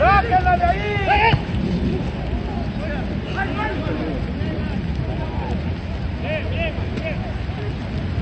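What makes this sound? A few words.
players shouting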